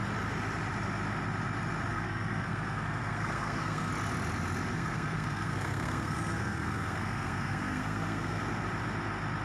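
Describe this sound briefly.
Hino FG 235 Ti crane truck's turbo-diesel engine running steadily while driving the HMF 1800 knuckle-boom crane's hydraulics as the boom is worked from the side levers. The engine note shifts several times as the controls are operated, and a steady high whine sits over it.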